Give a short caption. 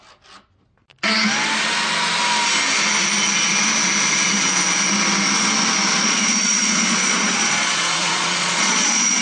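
Handheld circular saw ripping lengthwise through a thick live-edge wood slab, its motor running steadily under load.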